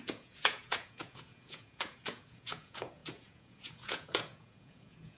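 Hand shuffling a deck of cards: a quick run of crisp card slaps, about four a second, that stops about four seconds in.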